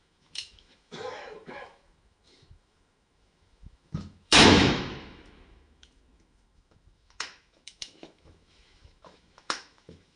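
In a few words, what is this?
revolver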